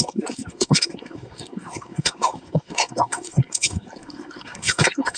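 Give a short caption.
A knife slicing through raw salmon fillet, scraping and knocking on a plastic cutting board, with the wet fish being handled.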